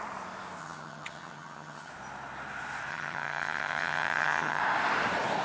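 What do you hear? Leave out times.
Ferrari 458 Italia's V8 running at low revs as the car creeps past, heard over a steady hiss of road noise.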